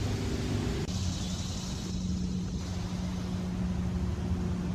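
Steady low drone of motor traffic, a vehicle engine hum whose pitch shifts about a second in.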